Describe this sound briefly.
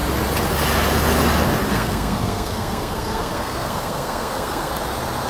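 Vehicles driving slowly through a flooded street.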